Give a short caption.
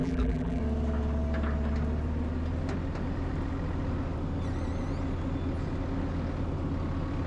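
Cat 320GC excavator's four-cylinder diesel engine running steadily, its note shifting under changing hydraulic load as the machine digs and swings.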